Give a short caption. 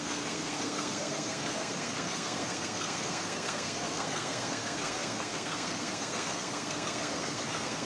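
An offset printing press fitted with an anilox coating unit and a UV curing conveyor dryer, running steadily: a continuous mechanical drone with a constant low hum and a high hiss.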